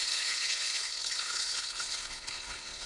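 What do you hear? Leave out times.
Dry-roasted whole spice seeds (coriander, cumin, fenugreek, fennel, ajwain and nigella) poured from a kadhai onto a stainless-steel plate: a steady, hissing patter of small seeds striking and sliding over the metal.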